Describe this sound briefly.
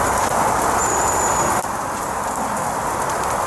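Wood campfire crackling: scattered sharp pops over a steady hiss. A few short, thin high whistling notes come and go.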